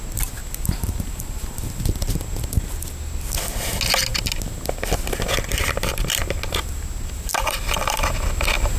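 Handling noise close to the microphone: irregular clicks and rubbing over a low rumble, with a louder rustle near the end.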